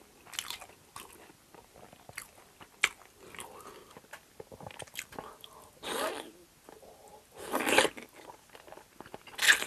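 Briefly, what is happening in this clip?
A person chewing food with the mouth right at the microphone: a steady run of small, sharp wet clicks and smacks.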